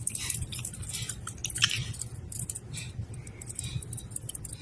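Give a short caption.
A hand rubbing a dog's head fur, giving irregular rustling and crackling clicks over a steady low hum.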